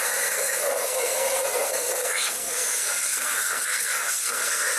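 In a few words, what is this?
spray gun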